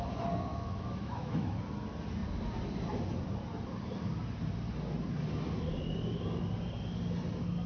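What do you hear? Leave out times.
Dark-ride ambient soundscape on a boat ride: a steady low hum with scattered short, high chirping calls over it.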